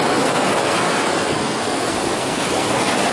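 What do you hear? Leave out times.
Steady rushing noise of waves breaking on the shore.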